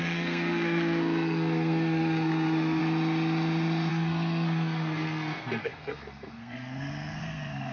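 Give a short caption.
Cummins turbo-diesel in a Dodge Ram pickup held at steady high revs during a burnout.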